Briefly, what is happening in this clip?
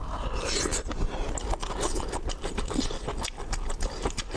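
Close-miked slurping and chewing of wide glass noodles and rice: wet, sticky mouth smacks and slurps, irregular and continuous.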